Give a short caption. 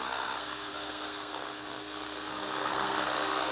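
Align T-Rex 500 electric radio-controlled helicopter flying.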